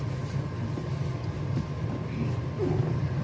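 Steady low hum of room noise, with faint sounds of a kitchen knife cutting around the stem of a pumpkin.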